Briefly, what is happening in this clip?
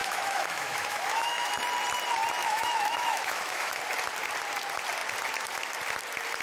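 Studio audience and judges applauding: dense, continuous clapping, with a few high sliding calls over it.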